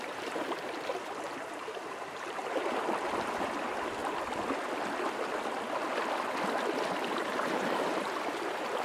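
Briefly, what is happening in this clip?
Fast, shallow river rushing steadily over a rocky riffle, a continuous wash of moving water.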